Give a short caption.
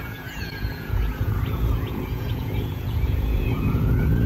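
Distant siren wailing.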